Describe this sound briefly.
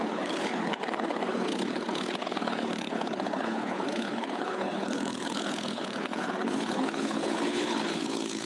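Motorcycle engines running in a well-of-death drum, a loud, continuous mechanical din.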